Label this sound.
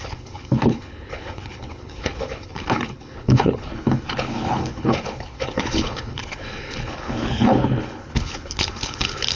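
card pack wrapper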